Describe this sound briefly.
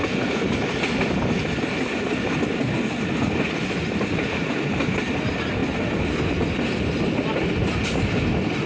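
Passenger train running at speed, heard from beside an open coach window: a steady rumble of wheels on the rails with occasional clicks over rail joints.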